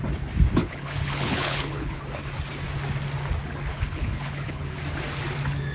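Water rushing past a small sailboat's hull and wind on the microphone, under a steady low hum from the Torqeedo electric outboard motor running. A brief louder rush comes about one and a half seconds in.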